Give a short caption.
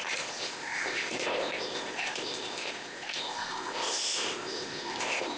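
Close-miked eating sounds: chewing and wet lip smacks of hand-mixed rice and mashed vegetables, with fingers squelching the rice against a steel plate, a string of irregular clicks and smacks.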